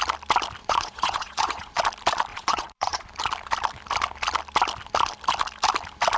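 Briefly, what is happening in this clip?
Horse hoofbeats clip-clopping in a steady, quick rhythm, as of a horse being ridden.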